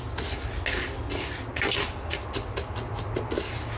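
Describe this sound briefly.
Spatula stirring and scraping dark-roasted rice grains around a pan in irregular strokes.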